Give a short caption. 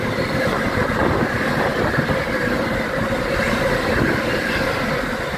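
A train rolling past on the rails.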